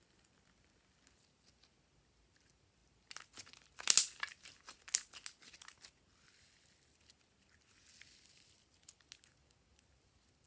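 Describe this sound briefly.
Green glitter slime being peeled out of a plastic tray and squeezed in the hands: irregular sharp, sticky clicks and crackles.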